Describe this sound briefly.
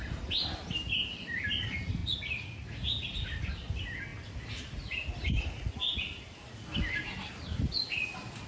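Small birds chirping in quick, short calls over and over, above a steady low rumble.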